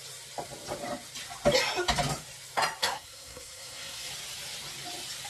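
Metal utensil scraping and clinking against a pot and plate, a handful of sharp knocks in the first three seconds, over the steady sizzle of a steak frying in a pan.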